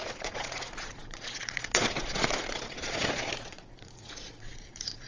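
Clear plastic zip-lock bag crinkling as beaded necklaces are rummaged through and pulled out of it, with light clicks of wooden beads knocking together. The crinkling is busiest around the middle and dies down near the end.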